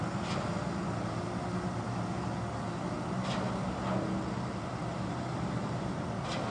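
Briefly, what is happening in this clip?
Diesel truck engines running steadily.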